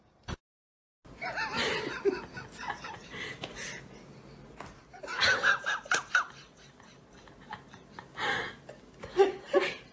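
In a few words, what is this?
laughter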